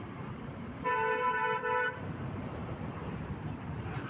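A vehicle horn sounds once, a steady blast of about a second, over continuous street traffic noise.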